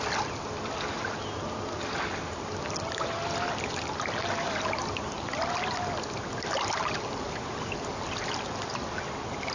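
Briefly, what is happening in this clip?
Small waves lapping against the lake shore, with irregular little splashes and gurgles.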